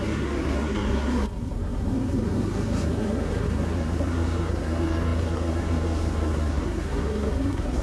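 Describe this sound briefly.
ATV engine running under way, its pitch rising and falling with the throttle, over a steady hiss of heavy rain and wind.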